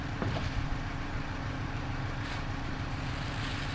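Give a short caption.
An engine idles steadily throughout. Over it come short bursts of corn seed rattling and pouring out of a planter's plastic seed hoppers.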